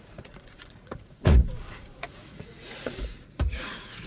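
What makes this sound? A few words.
car door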